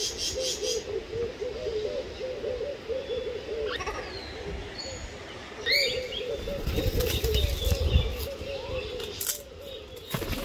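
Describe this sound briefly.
Mixed bird calls: a low, wavering cooing goes on throughout.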